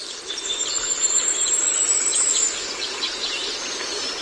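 Countryside ambience of small birds chirping and twittering with insects, including a high thin trill lasting about two seconds near the start, over a faint steady background hiss.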